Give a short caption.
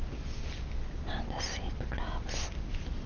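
A woman whispering in short breathy phrases, with a few soft clicks and rubbing from latex-gloved hands moving together.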